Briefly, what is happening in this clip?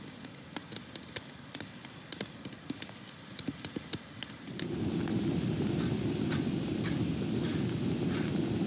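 Wood fire burning inside hollowed upright logs, crackling with many sharp pops.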